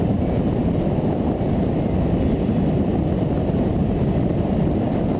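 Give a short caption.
Wind from the flying speed of a hang glider in flight, buffeting the mounted camera's microphone.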